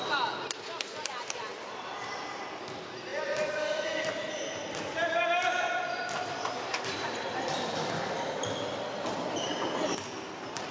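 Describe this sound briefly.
A handball bouncing repeatedly on a wooden sports-hall floor, amid shouting and calling from players and spectators, all echoing in a large hall.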